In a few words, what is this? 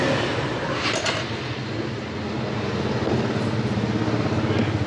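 traffic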